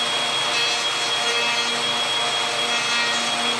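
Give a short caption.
Table-mounted router running at speed with a steady high whine while a plywood slingshot frame is fed around a bearing-guided bit.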